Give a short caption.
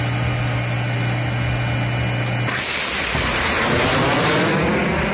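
A tracked surface-to-air missile vehicle running with a steady low hum.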